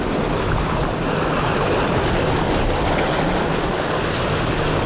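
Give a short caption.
Sea washing against shore rocks, with wind buffeting the microphone. A faint low steady hum sits underneath for most of it.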